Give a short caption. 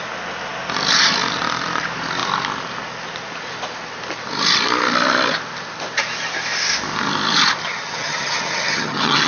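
American bison bulls bellowing during a fight.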